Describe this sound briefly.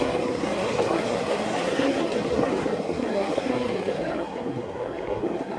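Intermodal freight train of trailers on flatcars rolling past close by: steady wheel-on-rail noise with repeated clicking over the rail joints and a high squeal from the wheels.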